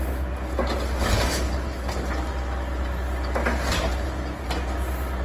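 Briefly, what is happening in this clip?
John Deere excavator's diesel engine running steadily while it loads demolition debris, with several crashes and clunks of wood and rubble hitting the steel roll-off dumpster and the pile.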